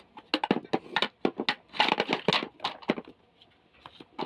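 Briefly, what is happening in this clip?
Small wooden blocks and the wooden shape-sorter cube being handled.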